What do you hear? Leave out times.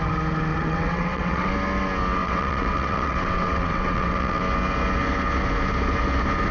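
Ski-Doo snowmobile engine running under way.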